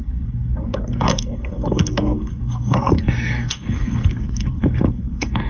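Handling noise from a steel padlock with its key in the core, turned over in the hand: scattered small clicks and taps, a few sharper ones in the middle, and two short rustles.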